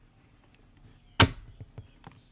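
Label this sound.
air gun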